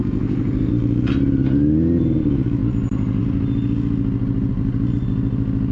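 Benelli 600i's inline-four motorcycle engine running steadily, with a brief rise and fall in pitch about one and a half seconds in.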